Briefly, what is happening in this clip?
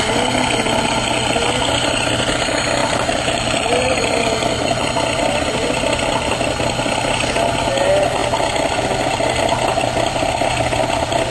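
A steady engine drone, as of an engine idling, with a constant low hum and faint voices over it.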